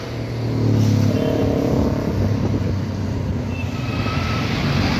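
Intercity coach's diesel engine running as the bus passes close by, a steady low drone that swells about a second in, over general traffic noise.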